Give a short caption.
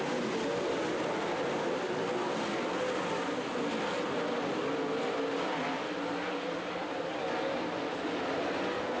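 Dirt late model race cars running together around the oval, their V8 engines loud and continuous. The pitch rises and falls as cars accelerate and pass.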